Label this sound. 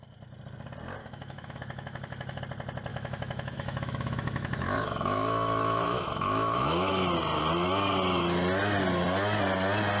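moped engine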